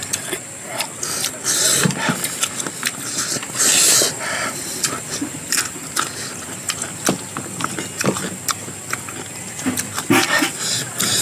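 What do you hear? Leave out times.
Close-up bites and wet chewing of fresh star fruit by two people: a long run of sharp crunches and clicks, bunched in some stretches and sparse in others.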